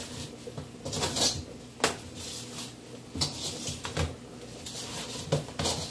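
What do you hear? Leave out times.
Hands kneading and squeezing sticky dough in a stainless steel mixing bowl: irregular squishing and scraping strokes. The metal bowl clanks sharply a few times as it is knocked.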